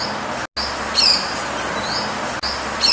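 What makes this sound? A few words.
bird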